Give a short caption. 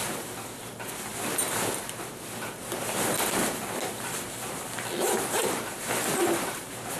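Zipper of a USGI Modular Sleep System's black intermediate cold-weather sleeping bag being pulled closed in a series of irregular short strokes, with the nylon fabric rubbing as it is gathered.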